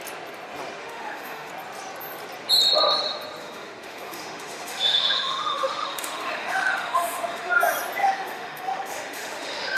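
Hubbub of a large gym hall with scattered distant voices, and two short high whistle blasts, about two and a half and four and a half seconds in, from referees' whistles.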